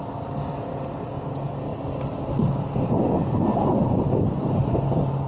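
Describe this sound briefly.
A boat motor running with a steady low hum, with a few sharp knocks and rustles from fishing gear being handled.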